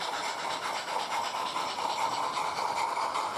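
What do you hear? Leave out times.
Gauge 1 model steam locomotive running with a train of coaches, giving off rapid, even steam-locomotive chuffs.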